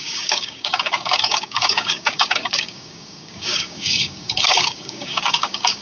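Computer keyboard typing in quick runs of keystrokes, with a pause of about a second near the middle and one louder click just before the typing picks up again.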